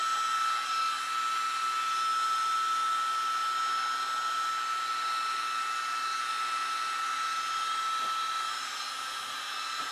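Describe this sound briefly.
Wagner heat gun running steadily: a constant high whine from its fan over a continuous rush of hot air, which softens the paint for scraping.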